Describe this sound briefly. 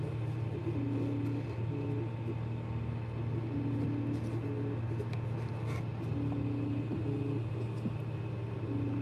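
Creality 3D printer printing a bed-leveling test pattern: its stepper motors whine in short tones that jump in pitch as the print head changes direction and speed, over the steady hum of the cooling fans.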